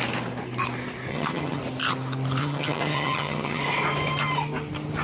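A low, steady engine hum that rises slightly in pitch, with a few short clicks and rustles over it.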